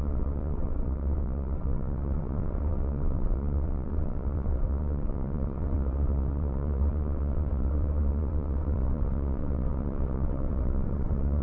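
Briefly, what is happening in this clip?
Steady engine and tyre rumble of a car driving along a road, heard from inside the cabin.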